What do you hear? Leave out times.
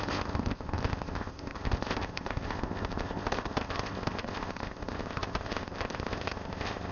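Steady wind buffeting on the microphone and the rumble of mountain bike tyres rolling over a gravel track, with many small clicks and rattles from the bike jolting over stones.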